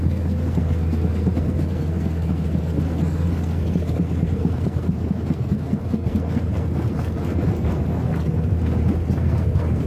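Excavator's diesel engine running steadily as the machine moves through deep mud, with irregular clicking and knocking over the drone.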